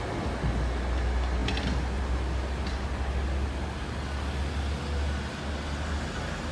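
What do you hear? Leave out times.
City street traffic: vehicle engines running and passing.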